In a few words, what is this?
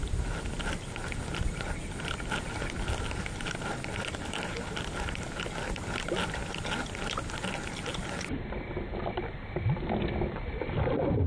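clicks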